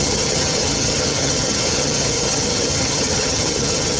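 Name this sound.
running water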